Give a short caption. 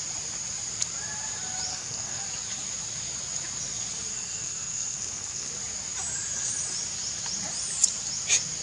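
Woodland ambience.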